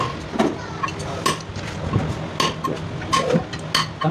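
Sharp metal clinks and taps of hand tools on engine parts, about five separate strikes spaced roughly a second apart, each with a short ring.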